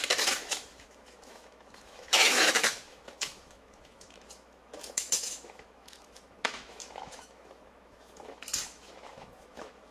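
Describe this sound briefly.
Corrugated cardboard being folded and pressed into a box, with rustles, creases and small knocks.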